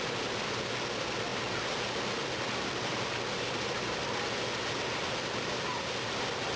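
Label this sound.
water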